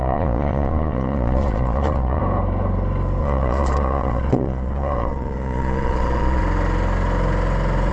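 Outboard motor of an aluminum set-net skiff running steadily, with a brief knock about halfway through.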